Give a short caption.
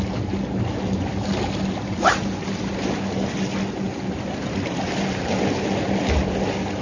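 Steady low motor hum over wind and sea noise at the shoreline.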